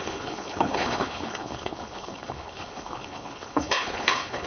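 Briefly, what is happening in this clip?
Paneer cubes sliding off a plate into thick simmering gravy in a pan. A spatula stirs them through, scraping and knocking against the pan a few times.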